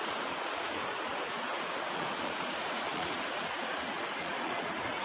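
Mountain river rushing over boulders below a waterfall: a steady roar of white water.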